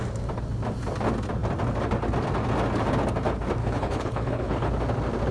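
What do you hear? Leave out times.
Touchless car wash gantry running alongside the car, heard muffled from inside the cabin: a low steady hum with faint water spatter on the body and glass and a few light ticks.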